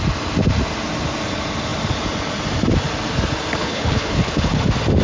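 Wind buffeting the microphone outdoors: a low rumble with irregular gusts every second or two.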